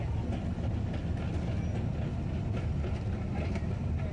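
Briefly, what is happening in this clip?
Steady low engine rumble from idling emergency vehicles, with faint voices in the background and a few short clicks.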